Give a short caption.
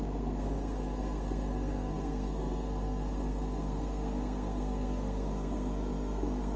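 Steady electrical hum made of several low tones, with a faint hiss over it and a few faint ticks.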